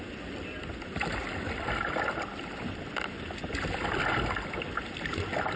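Water lapping and splashing against a kayak's plastic hull as it is paddled along a river, with small irregular splashes and one sharp tap about two and a half seconds in.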